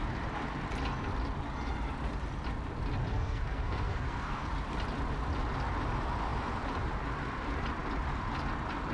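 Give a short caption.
Steady wind rumble on the microphone of a bicycle-mounted action camera while riding, with rolling noise and scattered clicks and rattles from the bicycle.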